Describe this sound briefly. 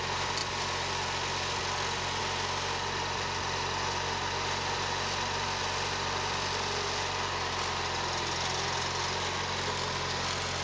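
Garden tractor engine running steadily as the tractor pushes snow with a front plow blade.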